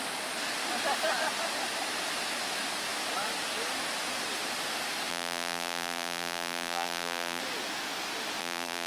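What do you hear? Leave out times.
A waterfall pouring over rock ledges, a steady, unbroken rush of falling water.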